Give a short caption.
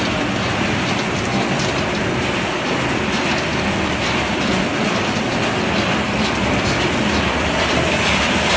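Puffed-snack production line machinery running steadily.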